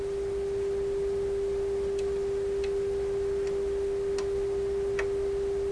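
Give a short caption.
Steady single tone from the Pye 39HC receiver's speaker: the modulated 455 kHz test signal from a signal generator leaking through while the receiver's 455 kHz trap is being trimmed to knock it down.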